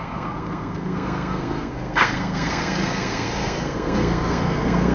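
A motor vehicle engine running steadily, getting louder near the end, with a brief squeak about two seconds in.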